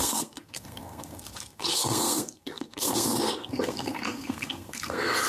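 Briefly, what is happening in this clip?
Wet slurping of sauce-coated glass noodles from spicy tteokbokki.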